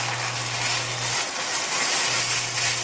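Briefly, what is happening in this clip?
Kitchen sounds.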